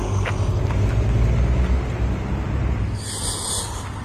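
Steady low rumble of vehicle engines and road traffic on a busy road, with a brief hiss near the end.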